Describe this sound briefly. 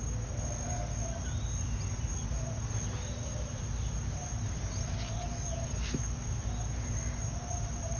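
Steady high-pitched insect chorus trilling without a break, with faint repeated chirps and a low rumble underneath.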